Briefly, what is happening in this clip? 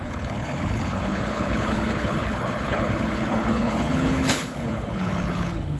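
Mack LR front-load garbage truck with an Amrep body working a dumpster: the engine revs up and falls back to drive the hydraulic lift arms, with clanks and sharp hisses of air. Later a backup alarm beeps several times and the truck moves off.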